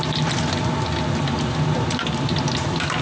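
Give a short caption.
Snack-shop kitchen at work.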